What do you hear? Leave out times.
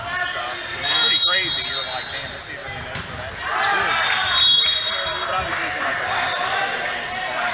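Indoor volleyball gym sound: players calling out and chatting, with volleyball hits and bounces on the court and short high-pitched squeaks, all echoing in a large hall.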